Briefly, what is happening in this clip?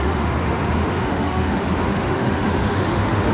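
Several go-karts running laps on a track: a steady drone of kart motors, with faint whines rising and falling as karts pass.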